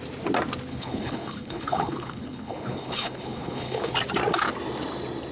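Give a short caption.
Water splashing and lapping against the side of a small fishing boat as a fish is hauled up to the hull, with scattered sharp knocks on the boat.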